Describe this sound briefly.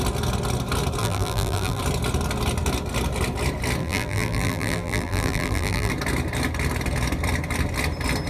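C7 Chevrolet Corvette's 6.2-litre V8 idling steadily through its quad centre exhaust.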